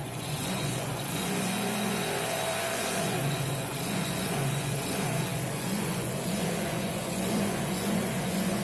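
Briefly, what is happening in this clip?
Honda C90's single-cylinder four-stroke engine running, its throttle opened by hand several times so the revs rise and fall. It runs again now that a broken wire carrying current from the ignition coil to the CDI has been spliced.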